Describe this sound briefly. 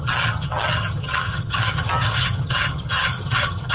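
Exhaust gas temperature sensor being loosened and unscrewed from its exhaust-pipe bung with a 13 mm wrench.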